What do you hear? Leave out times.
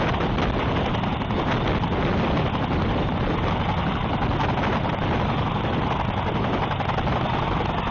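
CH-47 Chinook tandem-rotor helicopter hovering low overhead, its rotors and turbine engines loud and steady.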